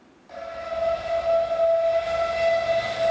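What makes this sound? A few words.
whistle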